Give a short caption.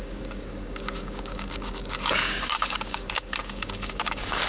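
Crinkling and clicking of a thin metal food tin being handled and squeezed, in short spells, over a steady low hum.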